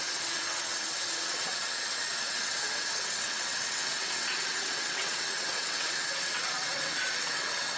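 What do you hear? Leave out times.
A loud, steady hiss starts abruptly and holds without a break.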